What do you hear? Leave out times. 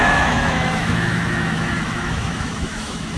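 Homemade fiberglass RC speedboat running at speed on its Turnigy 3664 2600kv brushless motor on 4S LiPo: a thin motor whine over the hiss of spray.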